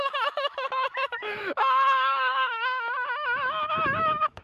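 A young man yelling wordlessly in a high, wavering voice: several short cries, then from about two seconds in one long wobbling yell that breaks off just before the end.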